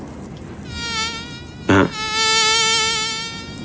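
Mosquito whine in flight, a thin high-pitched buzz that wavers slightly in pitch. It comes in two passes, a short one about half a second in and a longer one after a brief sharp sound about one and a half seconds in.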